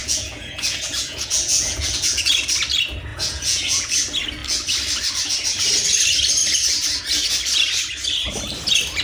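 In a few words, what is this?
budgerigar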